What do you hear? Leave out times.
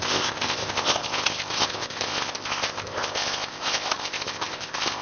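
Plastic instant-noodle packets crinkling and rustling as they are handled and snipped open with kitchen scissors: a dense, continuous run of crackles and snips.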